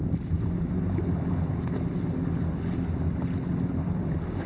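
Jet ski engine idling steadily, with wind noise on the microphone.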